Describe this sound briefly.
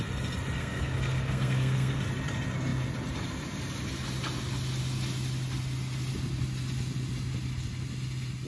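New Holland T7.210 tractor's six-cylinder diesel engine running steadily under load while it drives a Kverneland FRD280 flail topper, whose spinning rotor adds a hiss as it cuts grass.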